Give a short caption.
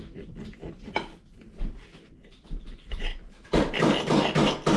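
Knife and fork clinking and scraping on a plate while cutting steak.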